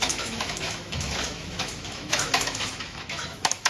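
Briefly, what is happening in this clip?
Carrom pieces and striker clacking on a wooden carrom board during the opening break: a scatter of sharp wooden clicks in quick clusters as the pieces hit each other and the board's frame.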